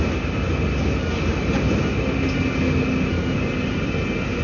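MAZ-216 city bus heard from inside the passenger cabin while driving: a steady engine and road rumble with a thin high whine held throughout.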